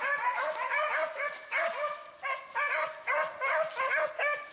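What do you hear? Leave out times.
Pack of beagles baying and yelping without pause, several voices overlapping: hounds giving tongue as they run a rabbit's scent trail.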